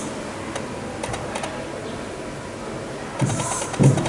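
Pen or stylus strokes on an interactive touchscreen board as digits are written: faint scattered taps and scratches, with a louder scratchy stroke near the end.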